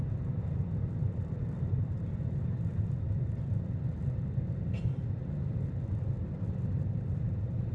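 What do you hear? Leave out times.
Airbus A320 jet engines at takeoff thrust, heard inside the cabin over the wing: a loud, steady low roar through the takeoff run, liftoff and initial climb.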